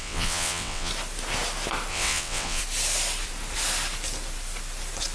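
Hands smoothing and brushing across a quilted cotton patchwork cushion cover: soft, scratchy fabric rustling, with a few light knocks.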